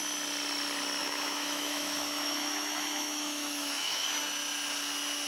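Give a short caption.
Align T-Rex 550 electric RC helicopter in flight.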